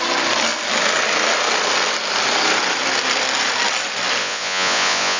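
Wrecked demolition-derby pickup trucks running their engines as they push against each other, a steady rattling, clanking mechanical noise with a few faint knocks.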